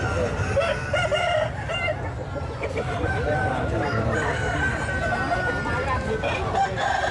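A game-fowl rooster crowing, one long drawn-out crow through the middle, over the chatter of a crowd.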